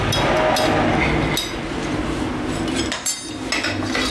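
Small metal clicks and clinks from a nut being threaded back onto a chainsaw's flywheel (magneto) shaft and tightened by hand, with handling noise around it. The clicks are scattered and come close together near the end.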